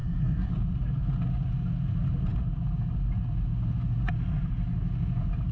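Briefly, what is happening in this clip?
Volkswagen Golf Mk2 driving off-road, its engine running at a steady pitch.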